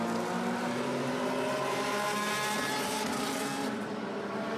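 A field of IndyCar race cars with 2.2-litre twin-turbo V6 engines running together at low speed as the cars roll off the starting grid. Several engine notes overlap, drifting up and down in pitch.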